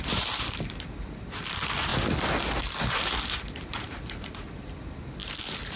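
Crinkling and rustling of a diamond painting canvas's plastic cover film as the canvas is handled and smoothed flat by hand. It comes in bursts, with a lull about three and a half seconds in before it starts again near the end.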